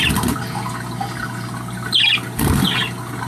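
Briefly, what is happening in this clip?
Baby budgerigar chicks peeping.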